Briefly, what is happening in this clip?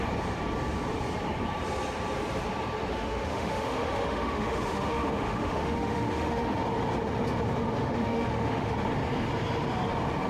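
Running noise inside a Tokyo Metro Marunouchi Line subway car in motion: a steady rumble of wheels on the rails with a faint steady hum.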